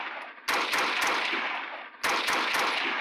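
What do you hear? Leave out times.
Rifle gunfire.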